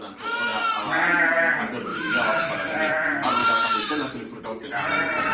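A man's voice chanting in three phrases, with long, wavering held notes.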